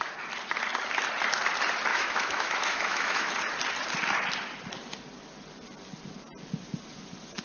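Audience applauding for about five seconds, then dying away, followed by a few faint clicks.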